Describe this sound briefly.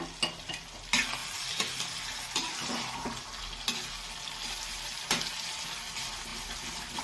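Pork and mango pieces sizzling in a steel kadai with a little water just added, stirred by a slotted steel spatula that scrapes and gives several sharp knocks against the pan.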